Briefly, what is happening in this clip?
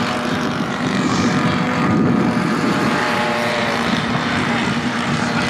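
Engines and propellers of several scale WW1 model aircraft droning in flight, the pitch of each rising and falling as the planes pass.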